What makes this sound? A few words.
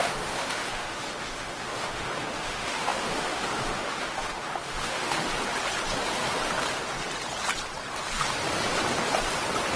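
water splashing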